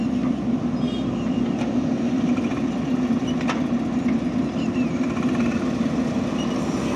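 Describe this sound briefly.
JCB 3DX backhoe loader's diesel engine running steadily under working load as its backhoe digs and loads soil, a constant low drone.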